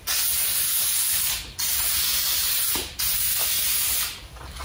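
VHT Nite-Shades aerosol spray can hissing in three passes, each just over a second long with brief breaks between them, as a second coat of tint goes onto a tail-light lens.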